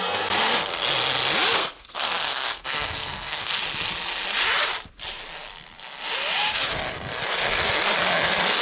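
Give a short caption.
3D-printed Alpha 6 RC snowmobile driving through deep snow, its motor whining up and down with the throttle and its track churning snow. It comes in bursts broken by short pauses, with a longer lull a little past the two-thirds mark before it runs steadily again.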